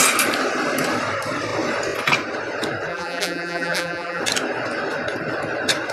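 Metal spoon and fork clinking against the bowl while stirring chili sambal into bakso soup: a series of sharp, irregularly spaced clinks over a steady background hiss.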